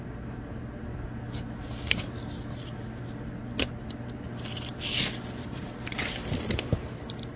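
Pages of an old book being handled: small paper crackles and fingernail clicks, with the rustling swish of a page being turned about five seconds in, then a few more crackles as the new page is smoothed down.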